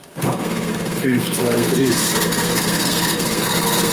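Small weighbridge ticket printer running with a rapid, even buzzing rattle as it prints a weight ticket. It starts about half a second in and goes on for about four seconds, with a man's voice briefly over it.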